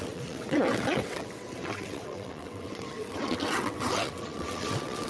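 Two quick rasping pulls a fraction of a second apart about half a second in, then a few softer rasps near the middle, from a bag or packet handled close to the microphone.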